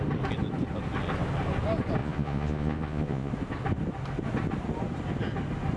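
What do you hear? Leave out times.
A large engine running steadily: a continuous low drone with a faint constant higher tone over it.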